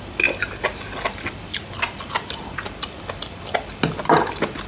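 A person chewing a mouthful of cooked hedgehog mushrooms (rimsopp) close to the microphone: soft, irregular wet clicks and smacks of the mouth, with one louder mouth sound about four seconds in.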